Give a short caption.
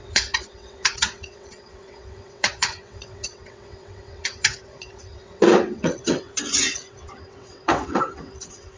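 Glass bangles clinking, with small clicks of hand and dough against the plate, as a hand presses and spreads paratha dough, in irregular sharp ticks.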